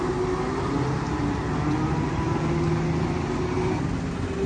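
Diesel engine of a heavily loaded timber lorry running as it pulls slowly past, a steady drone.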